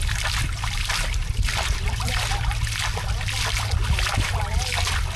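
Water splashing and sloshing in quick, irregular bursts as a cast net is hauled in through shallow pond water, over a steady low hum.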